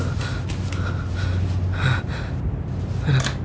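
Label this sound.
handling noise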